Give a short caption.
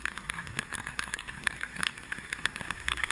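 Whitewater rapids rushing steadily past a canoe, with frequent sharp ticks and splashes of water close to the microphone.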